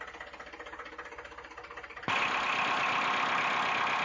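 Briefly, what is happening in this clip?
Engine running with a rapid knocking beat.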